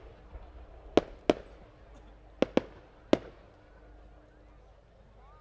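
Aerial fireworks shells. A burst dies away at the start, then five sharp cracks follow over the next few seconds: a pair, another close pair, and a single.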